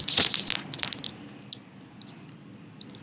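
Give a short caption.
Irregular crackles and sharp clicks in two clusters.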